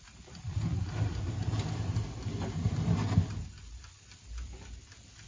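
Electric deep fryer: a low hum with faint crackling and ticking from the hot oil. About three and a half seconds in it drops to a quieter faint ticking.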